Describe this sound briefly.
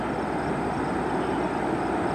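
Jet airliner passing.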